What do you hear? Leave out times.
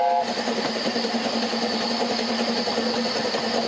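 Narrow-gauge steam train running steadily, heard from inside a carriage behind Double Fairlie locomotive no. 12, with a steady rumble and hum.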